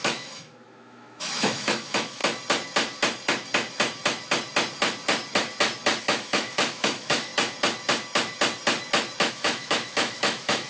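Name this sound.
power hammer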